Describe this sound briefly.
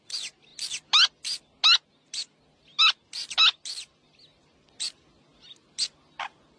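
Small terns calling.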